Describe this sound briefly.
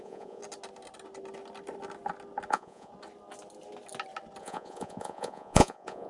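Woodworking handling noise: wooden boards and quick-grip clamps being shifted, with knocks and taps and a few sharp single cracks spread through.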